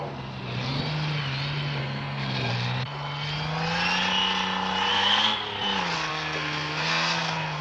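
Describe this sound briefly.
Engine of a CVR(T) tracked armoured vehicle.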